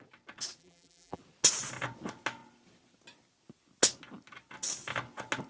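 Brief hisses of air escaping at a bicycle tyre's Schrader valve as a LockNFlate air chuck is fitted onto it: two short bursts about three seconds apart, with a sharp click between them. The chuck does not seal well on this valve.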